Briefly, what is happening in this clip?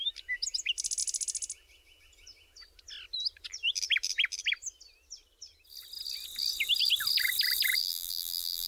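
Insects stridulating in a steady, fast-pulsed trill, with short bird chirps in between.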